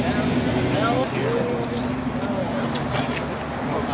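A car engine idling steadily, a low even hum, under the chatter of people talking nearby.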